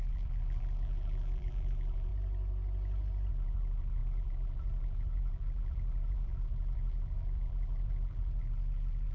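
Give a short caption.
Chevrolet C6 Corvette's V8 idling steadily, heard right at its quad exhaust tips as a low, even exhaust note.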